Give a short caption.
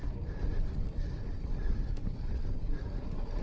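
Mountain bike riding a dirt singletrack, heard from a handlebar-mounted camera: steady wind noise on the microphone over tyres rolling on dirt, with scattered small knocks and rattles from the bike.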